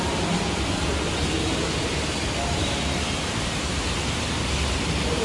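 Steady rushing hiss of water spilling from indoor fountain bowls into a pool, echoing in a large hall, with faint voices in the background.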